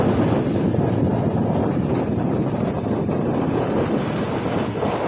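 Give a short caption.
Wind buffeting the microphone and a low rumble of road and engine noise from riding a moving two-wheeler.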